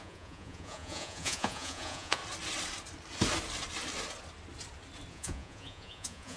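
Open wood campfire crackling, with scattered sharp pops over a soft hiss. A louder stretch of rustling noise comes about two and a half to three and a half seconds in.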